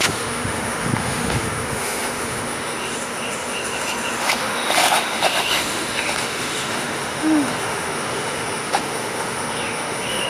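Insects trilling steadily, a high, finely pulsing buzz, with a few scattered clicks and knocks, the loudest near the start and about four and a half seconds in.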